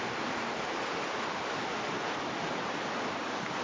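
Steady rushing of a river in flood, fast water surging against a bridge, mixed with wind on the microphone.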